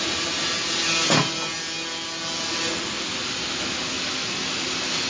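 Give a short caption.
Small power tool running steadily against metal: a continuous grinding, rubbing noise over a steady motor whine.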